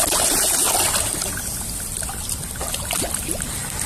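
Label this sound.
fish splashing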